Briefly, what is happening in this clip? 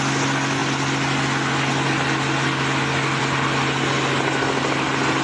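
Light two-bladed helicopter running on the helipad close by.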